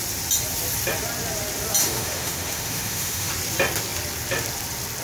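Fish deep-frying in a large wok of hot oil: a steady sizzle and bubbling, with several sharp clicks scattered through it.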